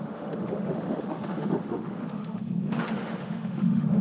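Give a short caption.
Mountain bike ridden fast down a dirt and gravel trail: steady wind rumble on the microphone over the crunch and hiss of knobby tyres rolling on dirt and loose gravel, with several sharp clatters from the bike jolting over bumps.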